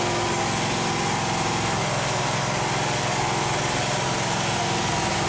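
Small engine of a mini speedboat running steadily at an even pitch.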